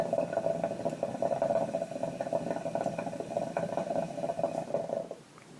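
Water bubbling in the base of a Mya Petite hookah as one long draw is pulled through it: a steady gurgle with many small crackling pops, stopping about five seconds in.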